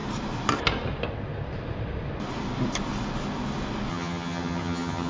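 Steady restaurant background noise, a continuous hum and rush of ventilation, with a few light clicks of tableware on the table about half a second in and again about two and a half seconds in.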